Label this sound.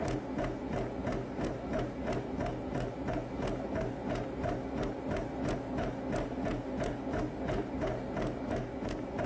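speed bag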